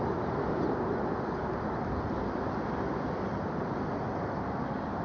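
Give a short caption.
Steady, even jet engine noise from an Avro RJ85's four turbofans as it climbs out overhead.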